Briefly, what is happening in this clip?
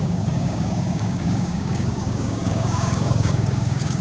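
Motor vehicle traffic: a steady low engine hum with several vehicles passing one after another, each swelling and fading.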